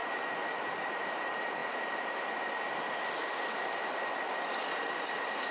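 Steady rushing noise with a thin, constant high whine running through it; no thunderclap or rumble rises out of it.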